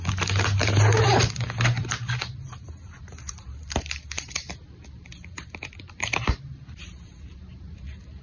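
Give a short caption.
Clear plastic packaging crinkling and rustling in the hands in short bursts.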